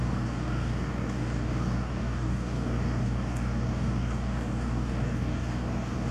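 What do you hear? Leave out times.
Electrical transformer humming loudly and steadily, a constant low drone that does not change.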